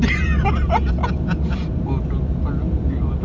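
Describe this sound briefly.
Steady low rumble of a car's engine and tyres heard from inside the cabin while driving on a highway.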